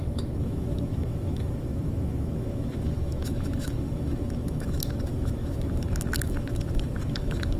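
A stir stick clicking and scraping against the sides and bottom of a small mixing cup while two-part epoxy resin and hardener are stirred together. The clicks come in quick irregular runs, mostly in the second half, over a steady low background rumble.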